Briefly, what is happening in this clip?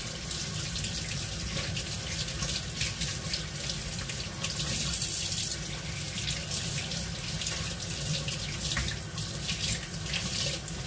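Kitchen tap running steadily into a stainless steel sink, the stream splashing over a piece of fish as it is rinsed by hand.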